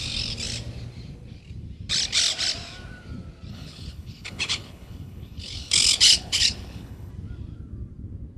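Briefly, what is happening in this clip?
Birds calling in a few short, high bursts.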